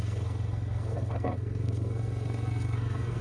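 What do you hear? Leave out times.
Engine of a small utility vehicle running with an even low pulsing beat.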